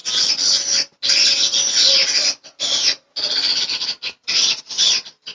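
Edited swiftlet lure recording: edible-nest swiftlets' buzzy chattering calls, played to draw swiftlets into a bird house. The calls come in bursts about a second long with short gaps, turning into quicker short chirps near the end.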